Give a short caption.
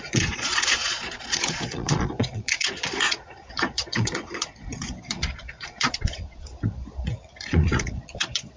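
Irregular metal clinks, knocks and rattles of a high-output alternator being worked by hand into its mount in an engine bay, with a few sharper knocks among them.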